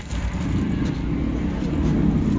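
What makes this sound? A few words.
engine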